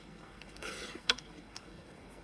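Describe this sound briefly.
Someone eating at a table: chopsticks and a spoon clicking and clinking against stainless steel bowls and dishes, with chewing in between.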